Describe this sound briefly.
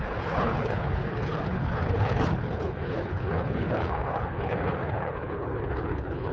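Blue Angels F/A-18 Super Hornet jet engines at high power as the jets take off and climb: a loud, continuous jet roar with crackle.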